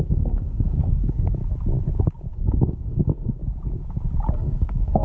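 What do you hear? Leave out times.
Muffled underwater rumble of river water heard through a submerged camera, with many small clicks and crackles.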